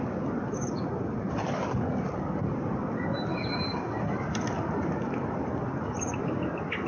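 A Steller's jay flying off from the ground with a brief rush of wing flaps about one and a half seconds in, followed by a few short, faint, high bird chirps over a steady background hiss.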